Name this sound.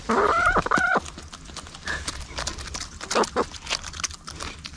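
chicken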